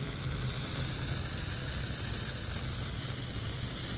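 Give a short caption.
Birthday-candle spark fountain firework burning steadily.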